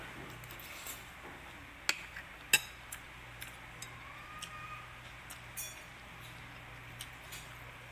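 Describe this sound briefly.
A person eating close to the microphone: scattered small clicks and smacks from chewing.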